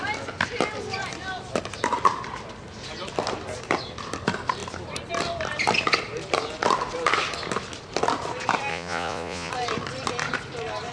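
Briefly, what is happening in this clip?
Pickleball paddles striking the hollow plastic ball on several courts at once: an irregular run of sharp pops throughout, with people talking in the background.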